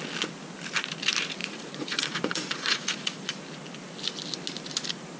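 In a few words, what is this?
sticker sheet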